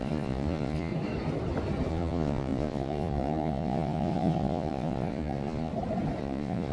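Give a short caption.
Steady low rumble of passing motorboat engines mixed with churning wake water.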